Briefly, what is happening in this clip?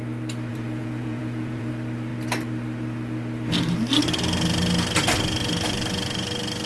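Film projector starting up.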